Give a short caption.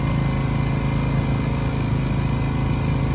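An engine running steadily, an even low hum with a slight rhythmic pulse.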